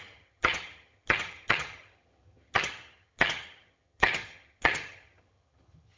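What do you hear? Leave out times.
Staple gun firing staples through canvas into the wooden frame of a theatre flat.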